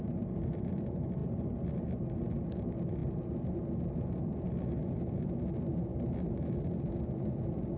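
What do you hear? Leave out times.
A Boeing 737 MAX 8's CFM LEAP-1B jet engines at high power heard inside the passenger cabin during liftoff and climb-out: a loud, steady rumble with a steady low hum running through it.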